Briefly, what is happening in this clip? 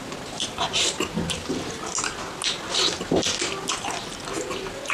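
Close-up mouth sounds of a person eating chicken curry: irregular wet smacks, clicks and chewing, some much louder than others.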